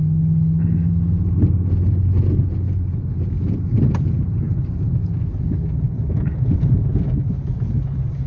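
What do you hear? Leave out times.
Mercedes car's engine and exhaust heard from inside the cabin while driving slowly.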